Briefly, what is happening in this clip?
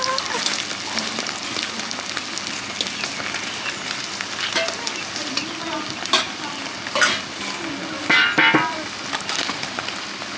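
Food sizzling in hot oil in a cooking pan, stirred with repeated scraping and knocking strokes against the pan.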